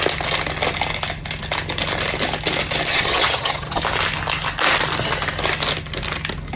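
A crinkly plastic chocolate wrapper being worked open by hand: continuous irregular crackling and rustling, with the loudest crackle about four and a half seconds in.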